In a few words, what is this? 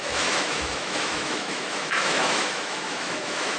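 rustling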